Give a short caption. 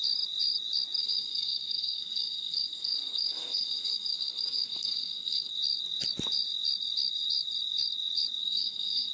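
Crickets chirping.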